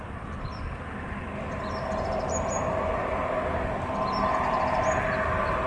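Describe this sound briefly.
Distant diesel locomotive approaching.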